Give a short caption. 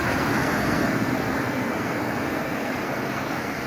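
Small waves breaking and washing up a sandy beach: a steady rush of surf that swells and eases as each wave comes in.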